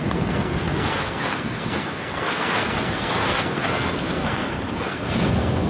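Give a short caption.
Wind buffeting the microphone over the rush of water and waves along the hull of a Najad 440 sailboat moving under sail through choppy sea.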